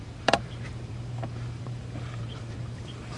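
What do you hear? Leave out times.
A few sharp clicks and taps of hands handling a plastic-bottle bird trap's paper card and stick trigger.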